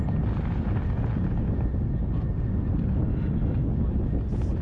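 Steady low wind rumble on the microphone mixed with tyre noise from an electric bike riding along a snowy path.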